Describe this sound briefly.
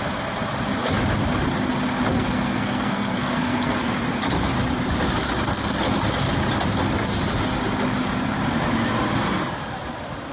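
Mack LEU garbage truck with a Bridgeport Ranger automated side-loader working a cart pickup.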